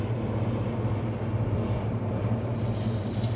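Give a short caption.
A pickup truck's engine idling as a low, steady hum.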